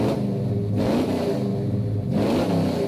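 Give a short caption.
Small-block Chevy V8 with an XR276HR hydraulic roller cam, heard through dual Flowmaster 40 series mufflers at the tailpipe: idling.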